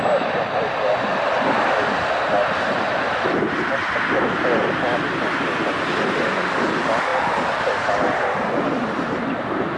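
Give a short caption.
Cabin noise of a Cessna 172 rolling on the ground, its piston engine and propeller running steadily at low power.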